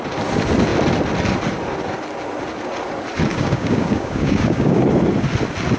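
Wind buffeting the microphone on a moving bicycle, a steady rushing noise that turns louder and gustier about halfway through.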